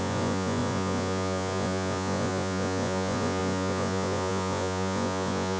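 Ceiling fan running steadily: a constant electric motor hum with the rush of air from the spinning blades.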